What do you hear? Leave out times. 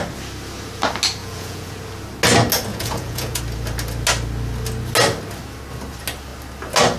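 Steel concentric knockout in the bottom of a breaker-panel enclosure being pried with a screwdriver and worked out with pliers.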